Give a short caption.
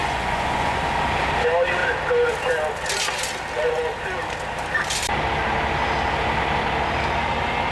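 A fire truck's engine running at the fire scene.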